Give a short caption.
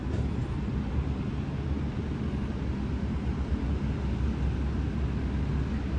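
Steady low rumble of background road traffic.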